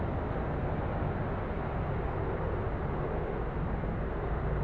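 Police helicopter circling overhead, a steady low drone of rotor and engine over the background hum of the city.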